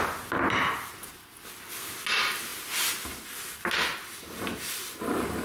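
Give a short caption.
A steel hammer drives steel M8 T-nuts into plywood knobs.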